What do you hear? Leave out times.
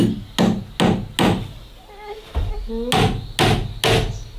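Hammer driving nails into the wooden door frame.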